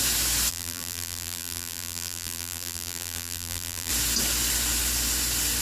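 Diced onions and sweet peppers sizzling steadily in oil in a stainless steel frying pan as they sauté, stirred with a metal fork that clicks against the pan twice.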